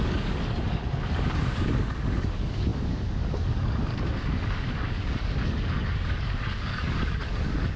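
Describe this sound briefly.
Wind buffeting the microphone of a camera carried by a downhill skier, with skis hissing over the snow beneath. The hiss swells now and then.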